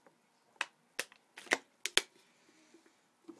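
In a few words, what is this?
camera handling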